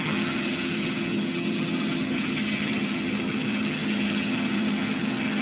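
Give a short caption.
Heavy diesel machinery of a maize harvest running steadily: a John Deere 6850 forage harvester chopping standing maize, with a Case tractor pulling a silage wagon alongside.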